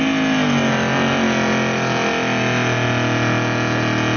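1970s GMC pickup's engine running hard at high revs as the truck ploughs through deep bog mud; the pitch peaks just after the start, sags a little, then holds steady.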